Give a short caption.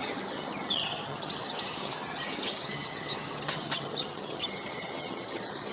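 Small songbirds chirping and calling in quick, high notes over a steady outdoor background hiss.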